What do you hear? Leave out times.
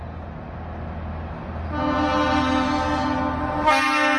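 Container truck's diesel engine running steadily.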